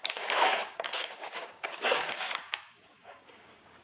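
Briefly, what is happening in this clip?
A cardboard box being opened and a plastic antistatic bag crinkling in the hands.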